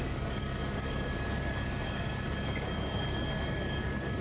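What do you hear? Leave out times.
Helicopter engine and rotor noise heard from inside the cabin: a loud, steady drone with a thin, steady high whine over it.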